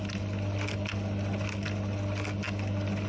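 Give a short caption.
Dishwasher running mid-wash.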